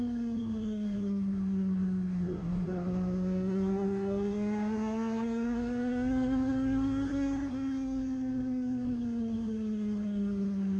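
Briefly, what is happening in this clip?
Legend race car's Yamaha four-cylinder motorcycle engine heard from inside the cockpit at racing speed, its pitch climbing down each straight and dropping sharply when the driver lifts for the turns.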